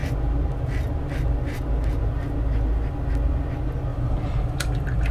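RazoRock GameChanger .84 safety razor scraping through lathered stubble in a few short, faint strokes, over a steady low hum.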